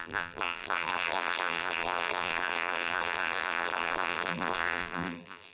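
Audience applauding: a few separate claps at first, filling into steady clapping, then dying away near the end.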